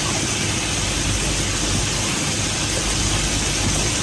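Meat sizzling on a tabletop barbecue grill: a steady, even hiss.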